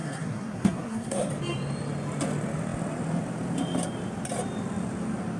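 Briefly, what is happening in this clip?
Steady street traffic noise with a low hum throughout.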